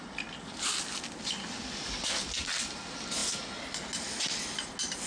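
China coffee cup and saucer being handled: a series of short scrapes and light clinks.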